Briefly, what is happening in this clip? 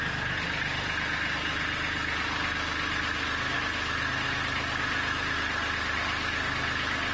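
Kubota B2650 compact tractor's three-cylinder diesel engine running steadily at idle, its note shifting a few times as the loader hydraulics are worked to lower the front loader onto its stands.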